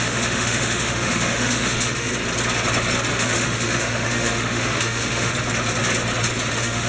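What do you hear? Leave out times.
Tractor engine running steadily under load while its haybine mower-conditioner cuts hay, the engine hum mixed with the constant noise of the haybine's reel, cutter and rolls.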